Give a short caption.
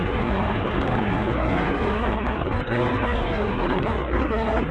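Loud, steady rushing noise on the analog FPV video recording from the UMX F-27 micro wing in flight.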